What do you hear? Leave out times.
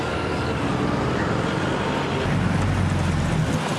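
Busy street traffic: a steady noise of passing vehicles and running engines, with voices of people nearby mixed in.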